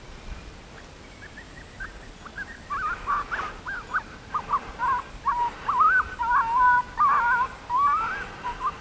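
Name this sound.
coyote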